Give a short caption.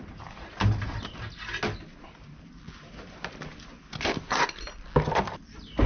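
Weeds and dry plant stems being worked by hand: irregular rustling, tearing and snapping, with short sharp clicks.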